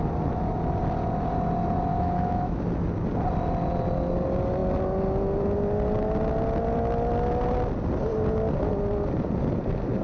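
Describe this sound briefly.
Motorcycle engine running under way.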